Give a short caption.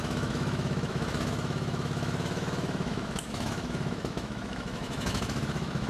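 Vintage cast-iron Briggs & Stratton 16 HP engine running on a test stand, a rapid, even firing beat that drifts up and down in speed a few times. It has just been started for the first time since being set up, on its own fuel and ignition.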